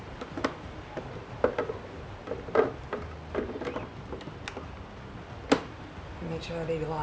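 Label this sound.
food processor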